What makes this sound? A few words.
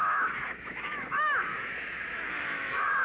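crow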